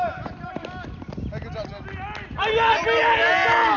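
People's voices calling out and shouting, several at once, swelling much louder a little past halfway into sustained yelling and cheering.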